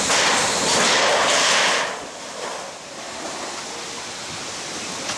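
Hurricane wind and rain rushing, loud for about two seconds, then easing to a steadier, quieter rush.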